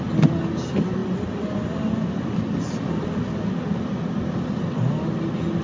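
Car driving slowly on a snow-covered road, heard from inside the cabin: steady low engine and tyre rumble, with a single click about half a second in.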